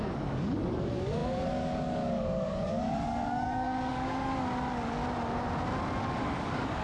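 FPV quadcopter's brushless motors whining. The pitch swoops down steeply about half a second in, then climbs back and holds a steady whine, shifting with the throttle.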